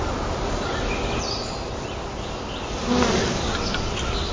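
A bee buzzing, swelling louder about three seconds in as it flies close, with a few faint high chirps behind it.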